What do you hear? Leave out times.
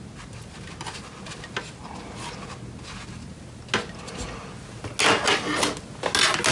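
Hobby tools and a plastic cutting mat being handled on a workbench.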